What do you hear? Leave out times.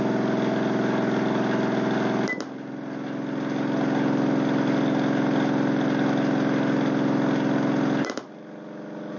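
Crossfire C3 12-inch subwoofer driven with a low bass test tone near 45–50 Hz, heard as a steady buzzing hum. Four sharp clicks break it as the tone is switched, and after each one the level drops and swells back up.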